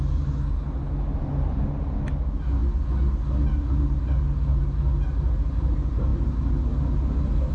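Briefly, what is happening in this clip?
Dutch barge's engine running steadily under way, a constant low hum.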